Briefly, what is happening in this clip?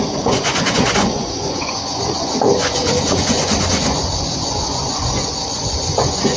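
Cloth rubbing and wiping the round metal cover of a car's LPG regulator by hand, with a few light knocks as the part is handled.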